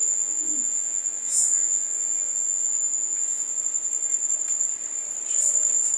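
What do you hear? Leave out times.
A steady high-pitched insect trill.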